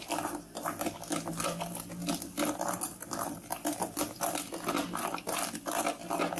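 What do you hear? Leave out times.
A whisk beating a thin batter in a glass bowl.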